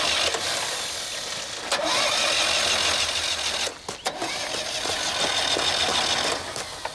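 Citroën 2CV engine being cranked on the starter without catching, with a short break about four seconds in; condensation on the ignition contacts keeps it from firing.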